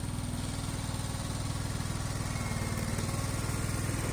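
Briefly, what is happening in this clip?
John Deere 425 garden tractor's liquid-cooled V-twin engine running as the tractor drives.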